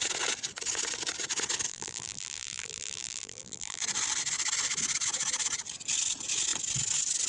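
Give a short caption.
Toothbrush bristles scrubbing a plastic multimeter case.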